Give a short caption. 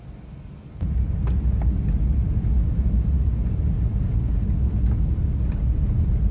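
Steady low rumble inside the cabin of an Airbus A380 rolling along the ground.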